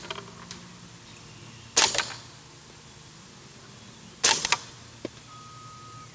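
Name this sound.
gunshot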